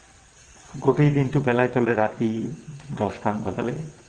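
A man speaking Assamese from about a second in, over a steady chorus of crickets chirping in a fast, even pulse.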